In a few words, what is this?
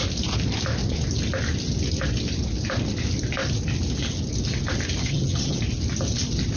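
dripping water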